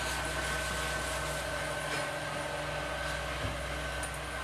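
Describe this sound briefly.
A steady machine hum with a thin, high, constant whine over it, and a few light clicks.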